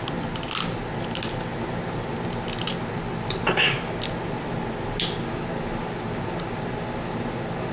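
Cooked crab leg shells cracking and snapping as they are broken open by hand and teeth and the meat is eaten, with several sharp cracks in the first half, over a steady low hum.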